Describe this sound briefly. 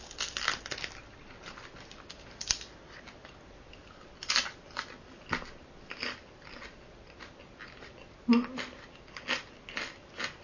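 Close-miked eating.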